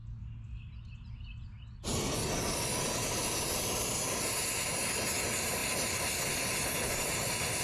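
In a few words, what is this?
gas hiss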